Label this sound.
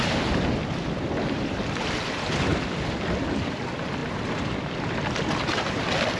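wind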